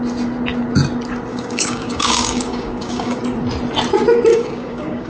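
People biting into and crunching Lay's potato chips, with a few separate crunches scattered through. A steady low hum runs underneath.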